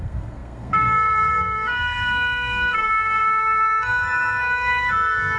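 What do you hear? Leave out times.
French fire-brigade two-tone siren ("pin-pon") on departing rescue vehicles.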